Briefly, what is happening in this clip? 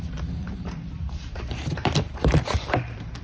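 Metal washers and a nut clinking, scraping and knocking as a front wheel is fitted onto a ride-on toy quad bike's axle and the nut is run on by hand and with a small hand tool. The clicks and knocks are scattered.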